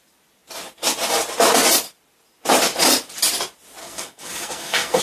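A plastic-wrapped parcel being cut and torn open: scratchy rustling and tearing of wrap and tape in three short bursts, starting about half a second in.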